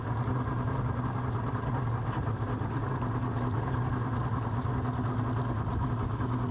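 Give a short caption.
Boat engine running steadily under way.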